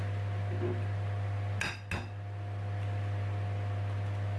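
An egg knocked twice against the rim of a ceramic plate to crack it, two sharp clinks about a third of a second apart, over a steady low hum.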